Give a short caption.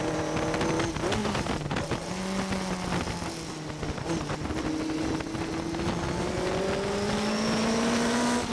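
On-board sound of a 1960 Cooper T53 Lowline's engine at racing revs, its pitch climbing hard and dropping back at each gear change as the car accelerates. Wind and road noise rush over the open cockpit throughout.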